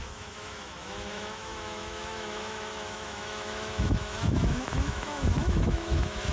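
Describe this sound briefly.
Quadcopter drone's propellers whining in flight: a steady buzz made of several pitches that waver as it manoeuvres.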